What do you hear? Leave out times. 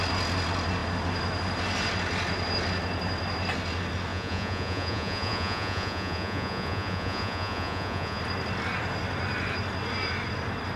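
Freight train passing: the low steady drone of its diesel locomotives over the rumble of rolling wagons, with thin high wheel squeals.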